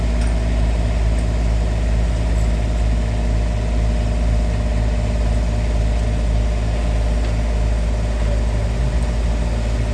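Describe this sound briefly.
A heavy vehicle engine running steadily.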